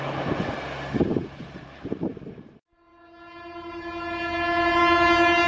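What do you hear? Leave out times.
Indian Railways express train running through at speed: the tail of a train passing.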